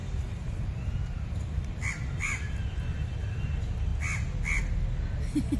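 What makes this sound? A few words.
bird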